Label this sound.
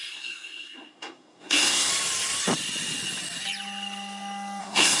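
miter saw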